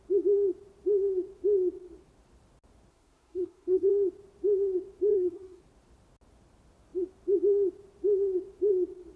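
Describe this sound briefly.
Owl hooting.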